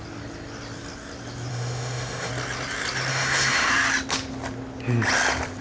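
Losi Mini-T 2.0 Brushless, a 1/18-scale electric RC truck, driving over backyard dirt, with swelling bursts of motor and tyre noise as it speeds up. A single sharp knock comes a little past four seconds in and is the loudest sound.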